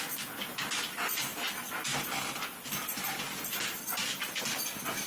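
Corgi puppy making a run of short, sharp sounds at irregular intervals, about two or three a second.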